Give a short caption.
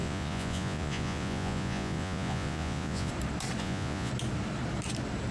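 Scattered small clicks and taps of a screwdriver against the screws and antenna connectors of a laptop's mini-PCI wireless card, at irregular intervals over a steady low hum.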